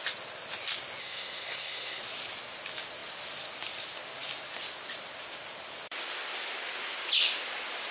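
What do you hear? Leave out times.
Forest birdsong: repeated short, high chirps and calls.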